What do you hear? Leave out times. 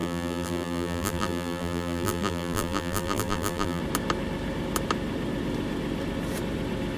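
The 3.7-litre V6 of a 2007 Jeep Grand Cherokee idling steadily at just under 1,000 rpm, heard from inside the cabin.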